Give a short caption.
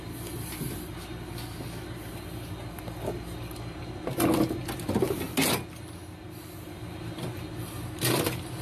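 A car battery being handled and set down in its battery tray.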